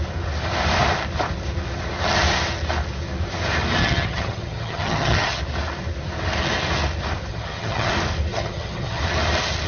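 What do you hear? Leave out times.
Foam sponges loaded with thick cleaner suds being squeezed by hand.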